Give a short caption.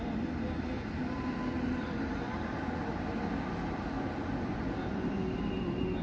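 Steady road and engine rumble of a car driving along a city road.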